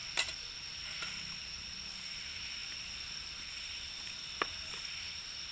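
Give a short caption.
Night insects chirping in a steady, high-pitched chorus over a low steady rumble.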